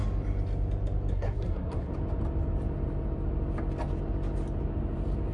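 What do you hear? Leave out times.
Metal clicks from pliers and parts during motorcycle footpeg fitting.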